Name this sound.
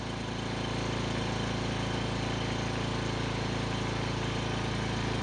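lawn mower engine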